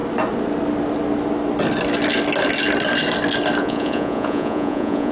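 A metal table knife clattering and clinking against a hard countertop and glassware in a quick flurry of clicks lasting about two seconds, over a steady low hum.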